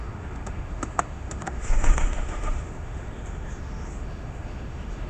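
A rock pigeon's wings flapping as it takes off from a feeder table, a short burst about two seconds in, after a few light taps. Faint high bird chirps in the background.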